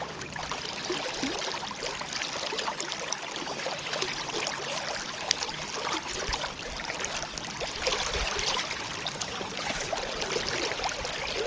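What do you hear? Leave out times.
River current rushing steadily past the wading angler, a constant hiss of moving water.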